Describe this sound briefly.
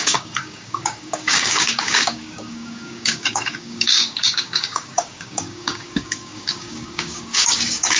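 Plastic Lego bricks being handled and pressed together: a run of faint, irregular small clicks, with a few brief rustles of loose pieces among them.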